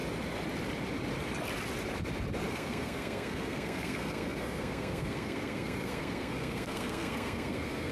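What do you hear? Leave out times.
Fast-flowing river rushing steadily over a gravel bed.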